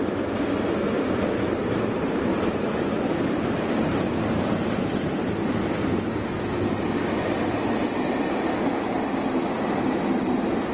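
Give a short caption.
Freight train of tank wagons rolling steadily through the station, a continuous loud rumble of steel wheels on rail, with a faint high wheel squeal now and then.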